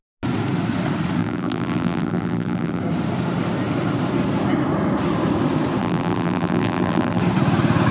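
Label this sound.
traffic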